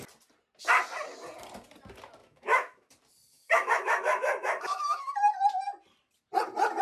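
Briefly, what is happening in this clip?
German Shepherd barking hard in long runs of rapid barks with short gaps.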